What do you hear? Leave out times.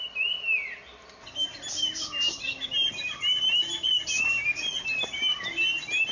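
Puff-throated babbler calling, across several spliced recordings.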